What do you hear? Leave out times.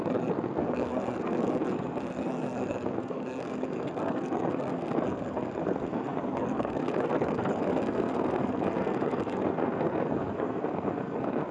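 Motorcycle engine running while riding, its note rising and falling with the throttle, under steady wind rushing over the microphone.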